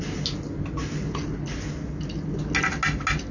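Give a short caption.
Eating sounds.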